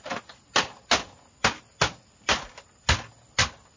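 Repeated sharp chopping strikes on bamboo, about two a second at an uneven pace.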